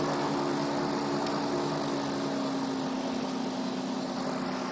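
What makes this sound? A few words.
aircraft engine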